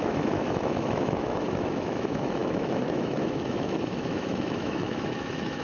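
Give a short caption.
Small single-cylinder Tecumseh engine of a 1972 Rupp Roadster minibike running under way at riding speed.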